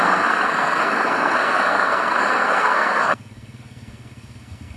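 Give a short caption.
Liquid-fuel camping stove with a built-in tank, just lit and burning with a steady, loud hiss.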